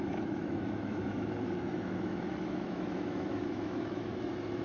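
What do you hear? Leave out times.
Diesel engine of a motor grader running steadily as it works the soil.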